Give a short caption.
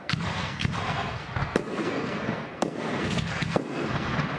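Aerial firework shells bursting.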